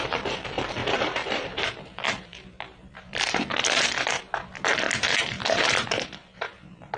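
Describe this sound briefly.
Crinkly plastic snack wrappers being handled.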